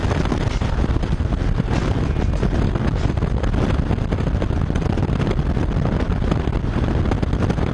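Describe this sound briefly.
Loud, steady rush of slipstream and engine noise at the open door of a skydiving plane in flight, with wind buffeting the microphone.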